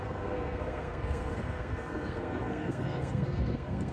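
Ram 1500 pickup truck driving slowly past towing a loaded flatbed trailer: a steady low engine and tyre rumble, with wind on the microphone and faint voices.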